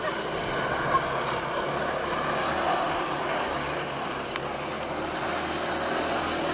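Go-kart engine running as the kart is driven around, a steady drone with no breaks.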